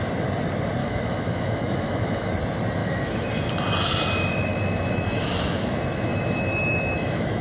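Diesel switcher locomotive and freight cars rolling past, a steady engine rumble mixed with rolling noise. A thin high steady squeal, likely from steel wheels on the rails, comes in about three seconds in and lasts roughly three seconds.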